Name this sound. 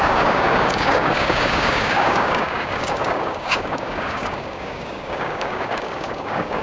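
wind noise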